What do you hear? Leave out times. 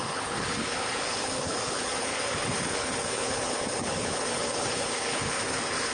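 Electric Ikarus Eco 8 RC helicopter flying: a steady motor-and-gear whine with rotor noise, its pitch drifting slightly as the pilot holds it in place. Strong gusty wind buffets the microphone with low rumbling.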